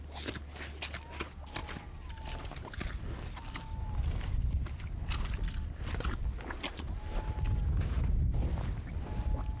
Laurie's peat bank, between Blackton and Hestinsetter, Shetland Islands, UK - Carrying a sack of dried peats to the car
After recording Ingrid cutting the peat from Laurie's peat bank, I recorded the sound of her carrying it to the car, picking up the wind roaming wildly over the treeless landscape, and the boggy wet ground underneath us as we walked. I carried a few peat sacks myself, they are very heavy, and I can only imagine how painful it must have been to take the peats in a keshie, which is a big woven basket with a string that goes round the front of your shoulders. I can't imagine wanting to knit socks at the same time, but economic necessity meant that this is exactly what many Shetland women of the time were forced to do, in order to make a small income from the sale of stockings whilst also doing the work needed to keep the home going (often while the man of the house was fishing at sea). Recorded with Naiant X-X microphones and FOSTEX FR-2LE.